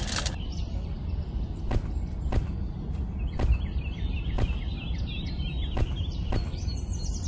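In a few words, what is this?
beans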